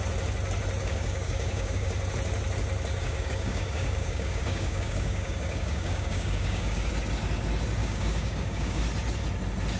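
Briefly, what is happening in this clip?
1956 Studebaker Golden Hawk's V8 engine idling steadily with the hood up, a low, even running sound.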